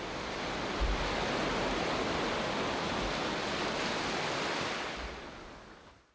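Sea waves breaking and washing up a beach, a steady rushing surf that fades out near the end.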